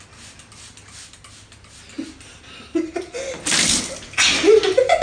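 A few faint spritzes from a trigger spray bottle, then a cup of water poured over a boy's head splashes loudly about two-thirds of the way in, with children laughing.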